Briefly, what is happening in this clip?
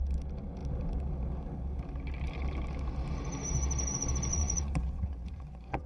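Cyclocross bike ridden over bumpy grass and dirt, picked up by a bike-mounted camera: heavy wind buffeting on the microphone over tyre rumble, with scattered knocks and rattles from the bike over bumps.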